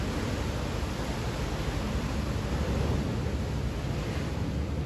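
Steady rushing noise of wind and water on a moving river sightseeing boat, with a deep rumble underneath.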